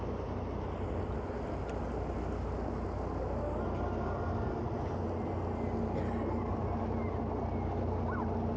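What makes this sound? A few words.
boat engine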